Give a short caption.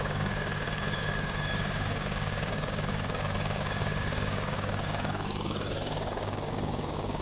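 Helicopter running on the ground ahead of takeoff, its turbine and turning rotor making a steady, unbroken drone.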